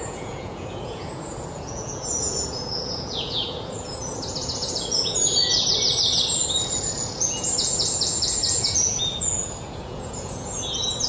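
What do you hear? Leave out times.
Small birds chirping and trilling: high-pitched calls in quick pulsed runs that come and go in waves, with a few falling notes, over a faint steady hiss.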